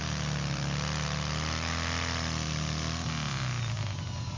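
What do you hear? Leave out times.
Harley-Davidson V-twin hot saw running hard as it cuts through a log.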